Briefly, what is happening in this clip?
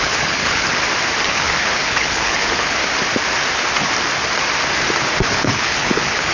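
Water ambience: a steady rain-like hiss that fades in.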